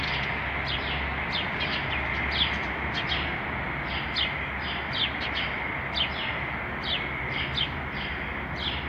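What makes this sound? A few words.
bird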